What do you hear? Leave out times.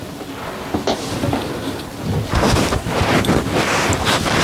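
Irregular clicks, taps and rustling of small shower-valve parts being handled by hand.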